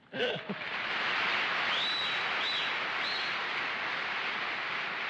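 Studio audience laughing and applauding, starting about half a second in and holding steady, with a few short high squeals over it.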